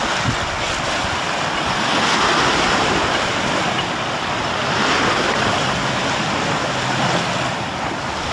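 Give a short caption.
Small sea waves washing over shore rocks and sand.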